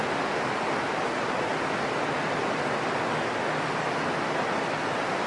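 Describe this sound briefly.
Steady heavy rain falling on dense leafy foliage, an even continuous hiss with no thunder.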